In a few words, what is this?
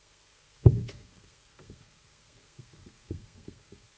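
darts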